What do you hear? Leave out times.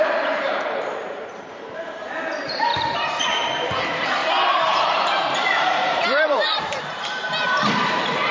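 A basketball bouncing on a hardwood gym floor during a game, heard under ongoing voices of players and spectators in a large, echoing gym.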